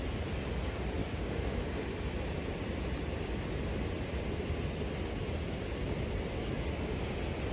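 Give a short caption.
Large waterfall in rainy-season flow: a steady, even rush of falling water.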